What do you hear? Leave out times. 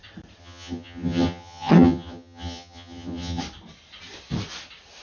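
Plywood parts of a home-made clock test stand being handled and fitted together: light knocks and rubbing of wood on wood.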